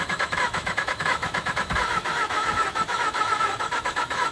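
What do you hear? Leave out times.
Mazda RX-8's rebuilt two-rotor Renesis rotary engine being cranked over by its starter on its first start after the rebuild, an even, rapid rhythmic pulsing without catching.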